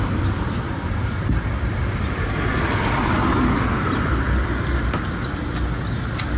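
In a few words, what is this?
traffic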